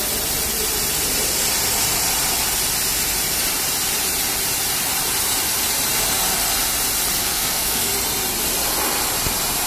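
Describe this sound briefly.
A 260 W CO2 laser cutting machine cutting 20 mm MDF, running with a steady airy hiss as the laser head traces the cut.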